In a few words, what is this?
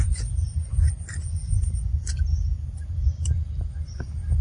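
outdoor ambience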